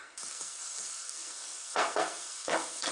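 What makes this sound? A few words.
frying pan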